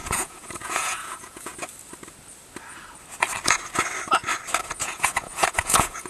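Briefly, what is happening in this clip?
Handling noise on a small action camera.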